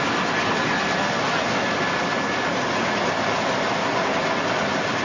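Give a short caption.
Case IH Axial-Flow 6140 combine running under threshing load, heard inside the cab: a steady, loud mechanical drone of engine, rotor and header, with a thin steady whine on top.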